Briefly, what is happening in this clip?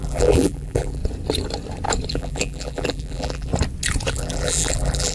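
Close-miked eating of bakso aci in spicy broth: wet chewing and smacking, mixed with a wooden spoon scraping and dipping in a white enamel bowl. The run of small clicks and mouth noises is unbroken, with a few louder moments.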